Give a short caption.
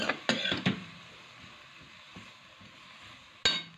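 A metal ladle stirring food in a steel karahi, scraping and clinking against the pan, over a faint steady sizzle.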